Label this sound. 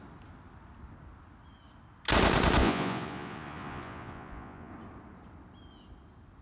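machine gun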